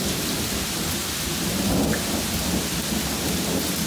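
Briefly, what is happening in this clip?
Steady rain with rolling thunder: long low rumbles swell and fade one after another.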